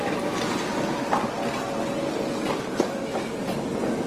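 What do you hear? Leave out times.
A car driving away through shallow floodwater: a steady rumble of engine and tyres on the wet road, with water sloshing.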